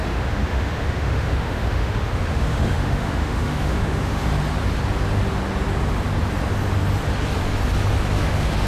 Bon-Secours, Marseille, France - ambiance terrain brûlé
camions pathak flûte
a-l.s, r.g, e.v roms